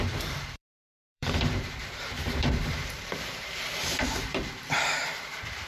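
Handling noise of a handheld camera jostled against clothing and moved about a small room: rustling with several sharp knocks and clicks, broken by a brief dropout to dead silence about a second in.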